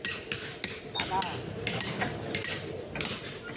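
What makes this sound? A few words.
hammer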